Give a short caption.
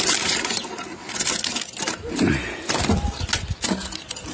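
Rustling and clattering as European goldfinches are let out of a metal cage.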